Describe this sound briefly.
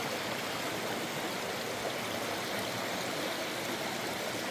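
A rocky stream's water running steadily over and between boulders, an even rushing sound that does not change.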